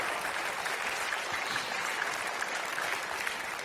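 Studio audience applauding steadily, thinning out near the end.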